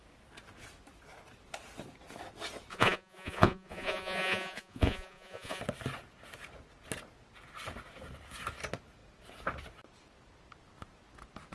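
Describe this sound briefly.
A thick hardcover book handled and set down on a desk: a run of knocks, scrapes and rustles.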